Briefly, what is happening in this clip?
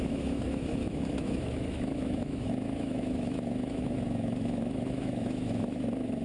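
KTM 1190 Adventure R's V-twin engine pulling the bike up a loose gravel climb, its note rising and falling with the throttle.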